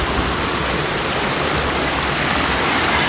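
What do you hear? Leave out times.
Steady rush of running water from a waterfall stream.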